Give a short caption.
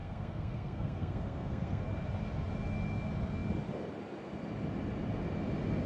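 Airbus A330 jet engines running with a steady high whine.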